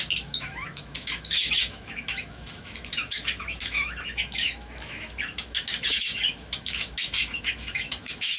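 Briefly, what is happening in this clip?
Small pet parrots chirping and squawking: a rapid, continual string of short, high calls.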